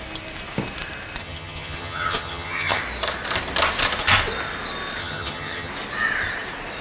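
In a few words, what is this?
door lock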